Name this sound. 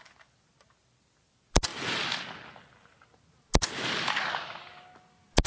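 rifle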